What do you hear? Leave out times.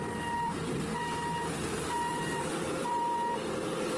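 Bobcat T650 rubber-track skid steer's Kubota diesel running as the machine drives and turns on gravel.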